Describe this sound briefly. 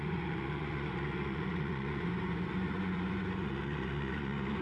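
Farm tractor's diesel engine running steadily as it hauls a heavily loaded sugarcane trolley, growing steadily louder as it approaches.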